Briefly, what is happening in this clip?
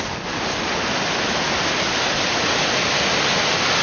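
Brook in flood, at the highest it has been seen, running fast and pouring over a small waterfall: a loud, steady rush of water.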